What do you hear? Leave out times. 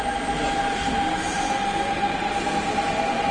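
Hanshin 9000 series electric train accelerating, heard from inside the car.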